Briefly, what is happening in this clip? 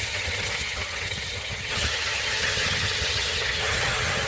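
Mushrooms sizzling as they are dropped into a hot pot over a wood fire.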